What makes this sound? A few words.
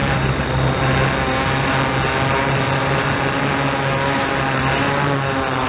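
drone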